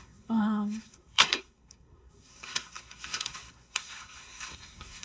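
Paper scraps and craft supplies being rummaged and shuffled through: a run of quick rustles and light taps. Near the start a short hummed 'mm' from a voice, then one sharp tap about a second in.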